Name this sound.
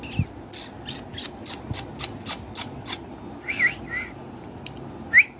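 whistling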